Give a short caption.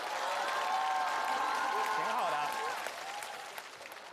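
Studio audience applauding.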